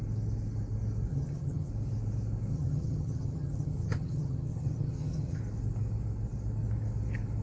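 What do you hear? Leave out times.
Steady low rumble of cars idling in a queue at a level crossing.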